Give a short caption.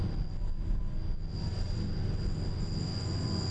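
John Deere 6950 self-propelled forage harvester chopping grass for silage, with the tractor running alongside it. The machinery runs steadily with a high-pitched whine over the engine noise, and the whine drops out now and then.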